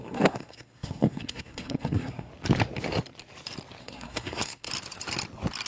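Close handling noise: a clear plastic pencil pouch crinkling and colored pencils clicking against each other as they are worked out by hand, in irregular bursts of clicks and rustles, loudest about half a second in and again through the middle.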